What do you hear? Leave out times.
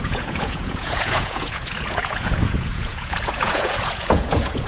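Water splashing and rushing around a kayak moving down a small riffled creek, with uneven splashes from paddle strokes.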